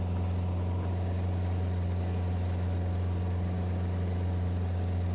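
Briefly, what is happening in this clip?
Single-engine light aircraft's piston engine and propeller at takeoff power through liftoff and the climb-out, heard inside the cabin as a steady low drone.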